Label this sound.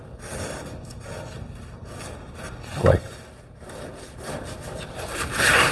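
drawing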